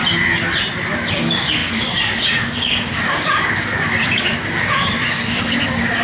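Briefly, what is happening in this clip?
Birds chirping: many short calls overlapping throughout.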